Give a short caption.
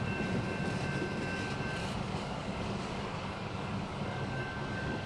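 Double-stack intermodal container train rolling steadily past: a loud, continuous rumble of wheels on rail with rapid clicking from wheels over the track.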